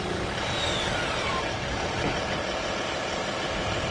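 A steady rumbling noise bed with a thin whistle falling in pitch about a second in, then a single sharp bang from a distant explosion about two seconds in.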